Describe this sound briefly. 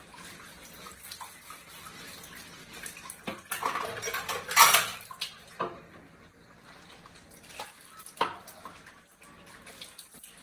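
Washing up at a kitchen sink: a faint trickle of water with scattered clinks and clatters of dishes.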